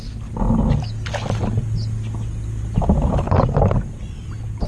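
A hooked sucker splashing and thrashing at the pond surface as it is reeled in to the bank, in a few uneven bursts with the heaviest about three and a half seconds in. A steady low hum runs underneath.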